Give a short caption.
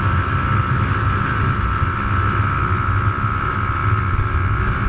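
Small motorcycle engine running steadily at cruising speed, heard from the rider's seat, with heavy wind rumble on the microphone and a steady high whine over it.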